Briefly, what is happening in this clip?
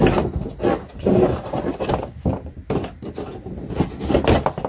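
Plastic wheel-well liner of a Toyota Prius being pulled back and flexed by hand.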